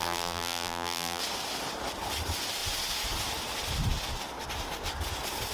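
Leaves and cut bamboo stalks rustling and crackling as brush is pulled and dragged by hand, with wind rumbling on the microphone and a low thump about three and a half seconds in.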